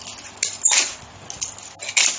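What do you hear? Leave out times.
A plastic bottle being cut into a long strip, pulled through a bottle-cutting tool in hand-over-hand strokes.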